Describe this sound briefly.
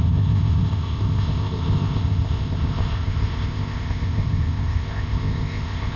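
Dive boat's engine running under way.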